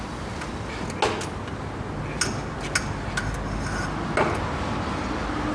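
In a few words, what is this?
tool handling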